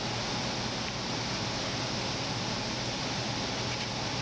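Steady, even hiss of background noise with a low hum underneath, unchanging throughout.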